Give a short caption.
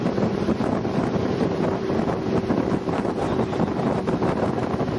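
Motorboat engine running steadily at cruising speed, a constant drone with a held pitch, with wind buffeting the microphone.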